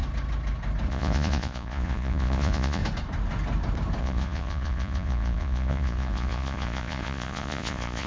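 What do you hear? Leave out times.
Opel Movano's 2.5-litre S8U diesel engine idling with a steady, even clatter.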